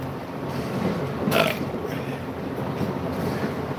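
A single short burp about one and a half seconds in, after a swig from a drink can. A steady low hum runs underneath.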